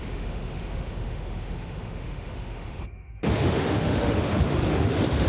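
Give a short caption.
Floodwater rushing, with wind noise on the microphone: a steady, even rush.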